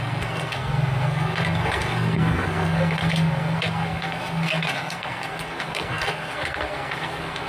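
Irregular clicks and taps of a plastic packaging tray and small lavalier microphone parts being handled and lifted out, over a steady low hum.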